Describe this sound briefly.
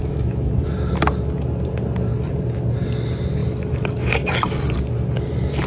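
A squid being handled with rubber gloves on a plastic bait board: a few short wet clicks and smacks.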